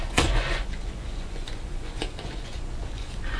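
Handling noise from a fabric camera bag and its shoulder strap being clipped on: rustling and light ticks, with one sharp click a little under half a second in as the loudest sound.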